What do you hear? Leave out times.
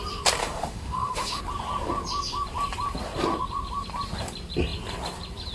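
Hands scooping and turning a damp mix of duckweed and rice bran in a large tub.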